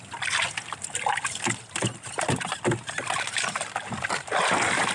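Water slapping and sloshing against a small outrigger boat, with scattered sharp knocks and taps and a louder splash about four seconds in.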